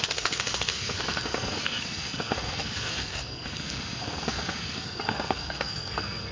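Airsoft rifle firing a rapid full-auto burst of about a second, starting a moment in. A few scattered sharp clicks follow over a steady high-pitched tone.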